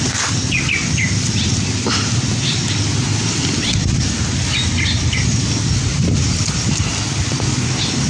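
Small birds chirping outdoors in short high runs of quick chirps, with rustling and a few soft thumps as leaves brush and the phone is moved through the plants.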